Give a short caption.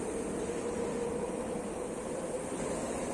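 Madrid Metro train pulling out of an underground station.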